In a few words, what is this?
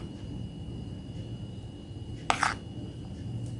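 spoon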